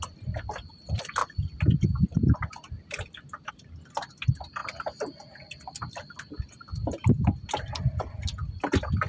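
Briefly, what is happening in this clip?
Small waves slapping and lapping against a wooden outrigger canoe, with irregular knocks and clicks and a faint steady high tone underneath.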